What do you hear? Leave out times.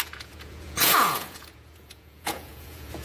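A drill driving a socket on a valve cover bolt.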